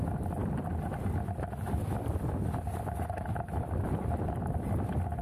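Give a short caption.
Strong wind buffeting the microphone on a small sailboat underway, in wind of every bit of 25 to 30 knots. It makes a steady, heavy low rumble with a steady mid-pitched hum underneath.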